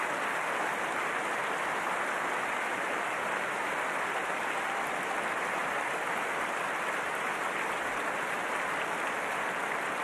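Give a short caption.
A large audience in a big concert hall applauding steadily, a sustained ovation that keeps up at an even level throughout.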